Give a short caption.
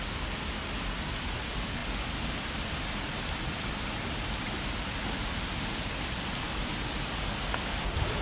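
Steady rush of a shallow mountain river running over rocks, mixed with falling rain.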